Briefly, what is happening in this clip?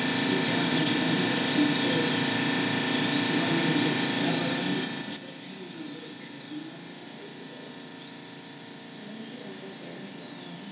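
Wild birds chirping and singing, with many short rising and falling calls.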